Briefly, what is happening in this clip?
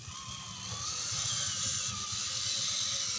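Radio-controlled scale Jeep crawler driving over dirt and sticks, its small electric motor and gears whining and wavering in pitch with the throttle, with a lower rumble now and then.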